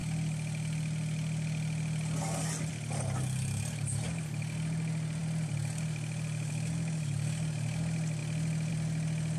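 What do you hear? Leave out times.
Small Yanmar diesel engine of a Wombat 1300B mini excavator running steadily while the boom and tracks are worked, with a few brief changes in engine note under load.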